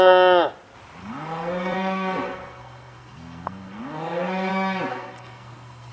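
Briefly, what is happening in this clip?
Cattle mooing calls.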